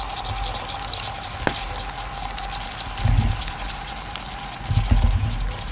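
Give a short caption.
Potatoes frying in a pan over a campfire.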